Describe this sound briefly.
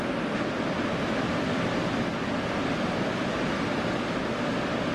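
Double-deck TGV high-speed trainset creeping along the platform as it pulls up to another TGV set, a loud, steady rushing noise from the train with no breaks.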